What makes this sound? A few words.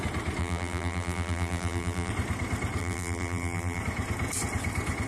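boat engine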